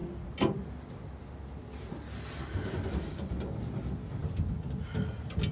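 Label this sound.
metal drawer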